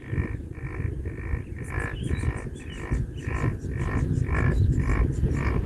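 Doppelmayr detachable chairlift's haul rope running over the tower sheaves, heard from the chair as a pulsing hum of about two to three pulses a second over a low wind rumble. It grows loudest as the chair passes a lift tower.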